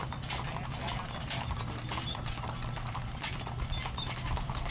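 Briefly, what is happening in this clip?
Hooves of draft teams pulling covered wagons clip-clopping on asphalt, many overlapping steps, over a low steady rumble.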